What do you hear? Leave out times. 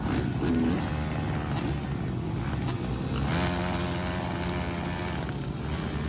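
Motocross dirt bike engines running and revving, the pitch rising and falling as the throttle opens and closes.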